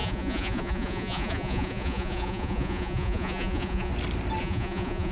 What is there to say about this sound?
Soundscapes > Urban
Bus door opening 1 8
Where: Tampere Keskusta What: Sound of a bus door opening Where: At a bus stop in the morning in a mildly windy weather Method: Iphone 15 pro max voice recorder Purpose: Binary classification of sounds in an audio clip